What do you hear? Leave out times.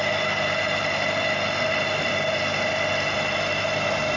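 Aquarium diaphragm air pump running with a steady hum, pushing air through a hose into an inflatable paddling pool.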